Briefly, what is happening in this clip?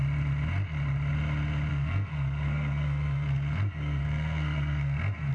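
A junior dragster's single-cylinder engine idling steadily, heard from on board.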